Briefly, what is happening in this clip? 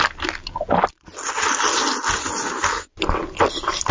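Close-miked eating: crunching bites of fried dumplings and chewing, in loud bursts with brief breaks between them.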